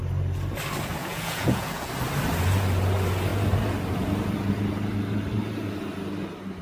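Off-road 4x4 engine revving hard while its wheels churn through deep mud and water, with a steady rush of spray. The engine note climbs about three and a half seconds in. The truck is bogging down in a mud pit too deep to drive through.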